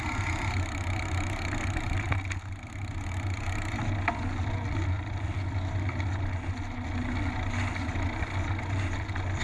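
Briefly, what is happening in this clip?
Steady riding rumble from a fat bike rolling on pavement, picked up by a camera mounted on the bike, with a few clicks.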